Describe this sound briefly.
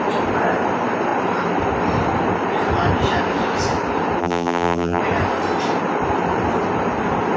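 A man talking, partly buried under a steady, even background noise.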